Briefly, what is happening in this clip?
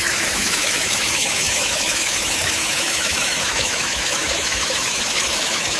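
Small waterfall and creek water splashing and trickling over rocks.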